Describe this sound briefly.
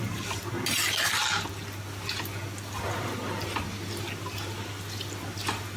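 Steel ladle stirring wet, spice-coated boiled chickpeas and tamarind pulp in a kadai: soft wet squishing with a few scrapes and clinks against the pan.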